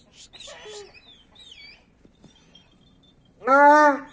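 Small birds chirping faintly, then a Kangal (Anatolian shepherd dog) barks loudly about three and a half seconds in and starts another bark right at the end, agitated.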